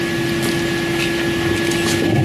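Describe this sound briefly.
Microphone on a stand being handled and adjusted over a steady hum.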